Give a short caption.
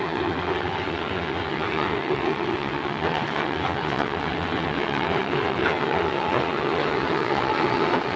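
Sugarcane chopper harvester cutting cane, with a tractor running alongside it: a loud, steady engine drone with a continuous mechanical rattle from the cutters and elevator.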